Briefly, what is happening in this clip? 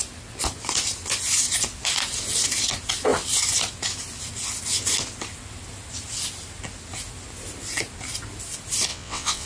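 A stack of small printed paper stickers being shuffled and leafed through by hand, with many quick paper flicks and rustles.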